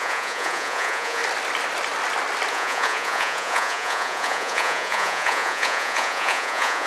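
Audience applauding: the steady clapping of many hands.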